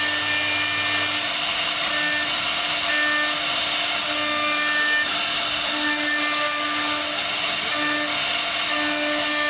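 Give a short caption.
CNC router spindle running at a steady pitch while its carving bit cuts into a wooden board, with a constant cutting hiss. Short whining tones at shifting pitches come and go over it.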